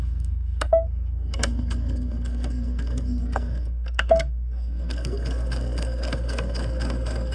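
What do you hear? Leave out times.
Sewing machine stitching a seam through layered fabric in short runs.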